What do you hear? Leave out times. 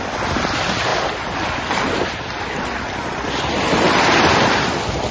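Small waves washing onto a sandy beach.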